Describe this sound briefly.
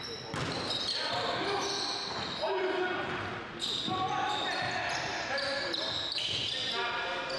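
Game sound of a basketball game on a hardwood gym floor: the ball bouncing, with players' voices calling out indistinctly.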